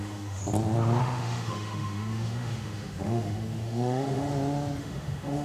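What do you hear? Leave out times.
Fiat Cinquecento rally car's small engine revving hard and falling away again and again through gear changes and lifts for the corners.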